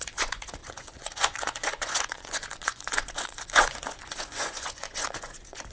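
Foil wrapper of an Upper Deck Exquisite hockey card pack crinkling as it is torn open and handled, a run of short crackles with a louder one about three and a half seconds in.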